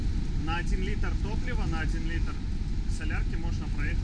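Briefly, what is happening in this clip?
Steady low road and engine rumble inside the cab of a Pilote G740 motorhome cruising at motorway speed.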